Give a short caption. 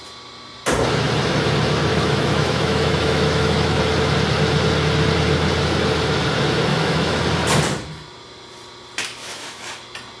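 Two-post car lift's electric hydraulic pump motor running in four bursts.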